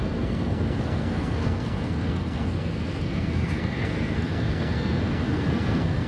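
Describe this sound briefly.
Tokaido Shinkansen train running at high speed, heard from inside the passenger car: a steady, loud running noise.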